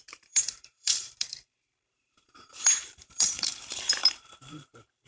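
Hard-hammer flint knapping: a hammerstone striking a flint nodule that is being shaped into a hand axe, giving a series of sharp, ringing clinks at uneven spacing, the loudest about three seconds in. Each strike knocks a flake off to widen the working edge.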